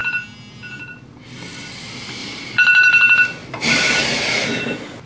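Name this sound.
mobile phone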